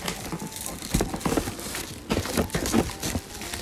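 Plastic wrap and cardboard crinkling and rustling as a wrapped cardboard box is opened by hand, with irregular small knocks and scrapes.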